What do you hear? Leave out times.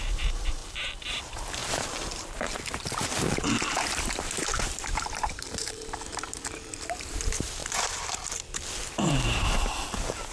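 Close rustling, clicks and knocks of an ice angler's clothing and gear moving near the microphone, with low rumble underneath and a couple of short falling sounds.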